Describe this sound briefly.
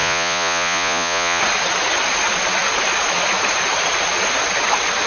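Steady high-pitched drone of forest insects over the rush of a shallow stream.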